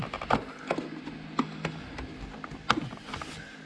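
Sharp plastic clicks and knocks, about five spread over a few seconds, as push-in trim clips on a Jeep's plastic cowl panel are popped and handled.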